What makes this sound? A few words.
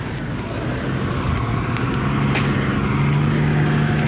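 truck engine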